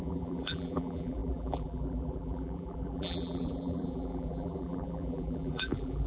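Sharp clinking hits of a metal softball bat striking balls for ground-ball practice: one about half a second in and two in quick succession near the end, over a steady low rumble.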